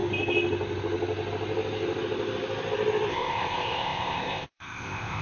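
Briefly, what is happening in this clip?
Diesel truck engines.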